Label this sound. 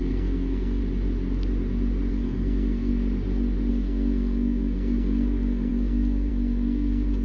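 motorcycle engine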